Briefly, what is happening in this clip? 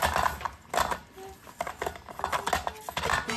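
Plastic clicking and rattling of a rotating food-dispenser toy as an Asian small-clawed otter paws at it and pulls on its clear drum. The clicks come in quick runs.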